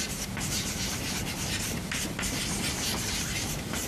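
Chalk writing on a blackboard: faint scratching of the chalk across the board, with a few sharp taps as it strikes the surface.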